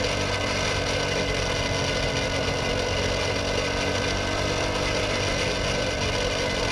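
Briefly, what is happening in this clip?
Briggs & Stratton LO206 single-cylinder four-stroke kart engine running at racing speed, heard up close from on board the kart, loud and steady with its pitch rising and dipping slightly through the corners.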